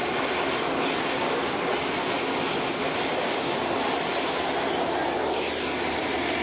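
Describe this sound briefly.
Inside an SMRT C151 metro carriage running through the tunnel: a steady, loud rumble of wheels and running gear on the rails, with wheel squeal.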